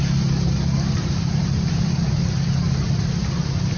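Steady low motor hum, like an engine running at idle, with a faint hiss above it.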